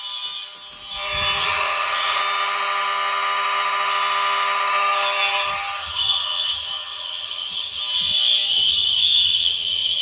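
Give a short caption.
Fire alarm horns (Wheelock and Faraday horns) sounding continuously during a system alarm.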